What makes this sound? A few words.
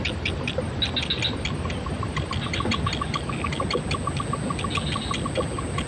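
heron chicks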